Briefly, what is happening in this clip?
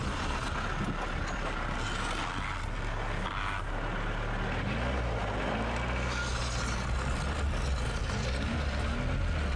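A small Lada sedan's engine revving, its pitch rising and falling, while the rear wheels on ice tires spin on packed snow without grip.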